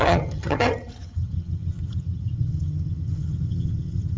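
1986 Oldsmobile Cutlass Supreme's engine idling, a steady low rumble heard from behind the car, swelling slightly near the end.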